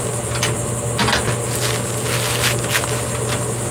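Handling noise: a few scattered light knocks and rustles, the loudest about a second in, over a steady low hum.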